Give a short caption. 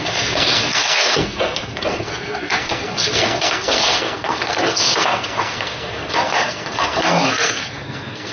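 Kitchen clatter of dishes and cutlery being handled on a counter: many short clinks and knocks at irregular intervals.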